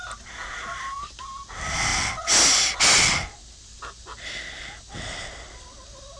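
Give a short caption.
Chicken calling right at the microphone.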